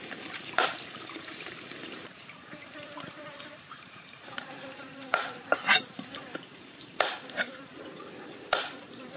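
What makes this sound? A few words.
knife chopping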